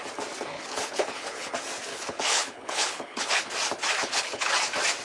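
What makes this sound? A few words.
paintbrush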